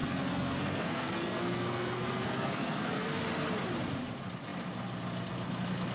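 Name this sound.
tractor engine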